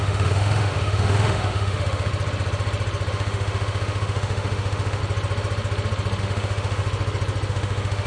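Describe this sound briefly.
Yamaha NVX scooter's single-cylinder engine idling steadily.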